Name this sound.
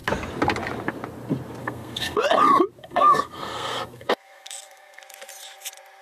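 cough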